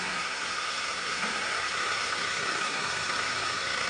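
Car engine idling steadily, just after being started, with a steady high-pitched whine running along with it.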